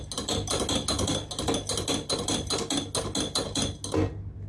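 Electric hand mixer running in a glass bowl of cake batter: a steady motor hum under a fast clicking rattle of the beaters, stopping about four seconds in.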